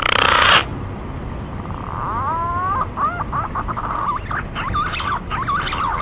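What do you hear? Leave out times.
Punai (green pigeon) lure call.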